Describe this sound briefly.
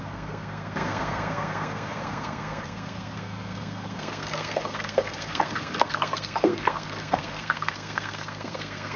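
A steady low machine hum from food-truck equipment, under intermittent clicks, taps and clatter from hands working churro dough and metal utensils.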